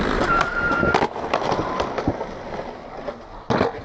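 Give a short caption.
Skateboard wheels rolling on concrete, broken by sharp clacks of the board.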